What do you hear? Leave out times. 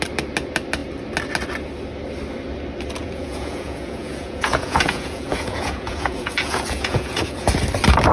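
Light taps and clicks of a small plastic jar and card while white embossing powder is poured over a stamped paper panel.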